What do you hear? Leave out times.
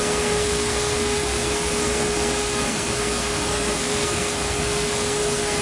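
Room tone.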